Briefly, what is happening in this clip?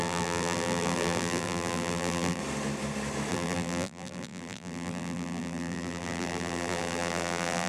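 Daihatsu off-road 4x4 working through deep mud on a winch line: its engine runs and revs up and down.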